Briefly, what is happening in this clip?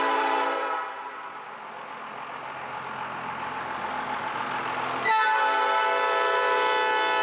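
Nathan Airchime P5 five-chime train horn blowing its way-out-of-tune chord in two long blasts.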